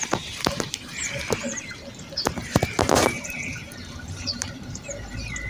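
Dry reed stems crackling and snapping in sharp clicks, loudest in a burst about three seconds in, with faint small-bird chirps in the background.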